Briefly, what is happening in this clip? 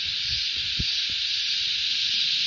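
A chorus of cicadas.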